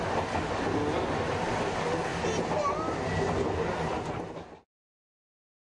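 A Randen (Keifuku Electric Railroad) tram running along the track, heard from inside the car: a steady rumble of motors and wheels on rail. It fades out quickly a little before four and a half seconds in.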